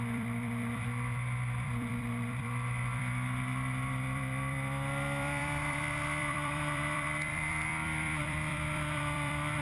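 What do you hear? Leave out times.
Sport motorcycle engine running hard through a track lap.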